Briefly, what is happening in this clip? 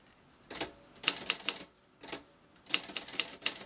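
1949 Remington portable manual typewriter being typed on in quick bursts of key strikes with short pauses between.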